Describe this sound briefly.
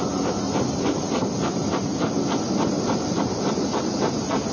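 Steam locomotive working a train, heard from a carriage close behind it: a steady hiss of steam with a rapid, even beat of exhaust chuffs.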